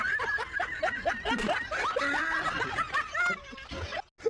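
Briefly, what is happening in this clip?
Laughter: a person snickering and chuckling in quick repeated bursts.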